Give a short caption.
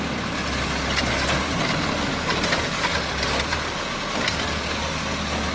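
Automated side-loading garbage truck's diesel engine idling steadily, with several sharp knocks and clanks.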